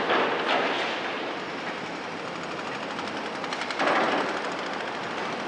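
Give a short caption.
Volvo EC300 excavator loading a dump truck.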